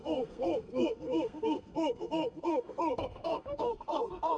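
Rapid ape-like hooting calls in imitation of gorillas and orangutans, about three a second, each call rising and falling in pitch.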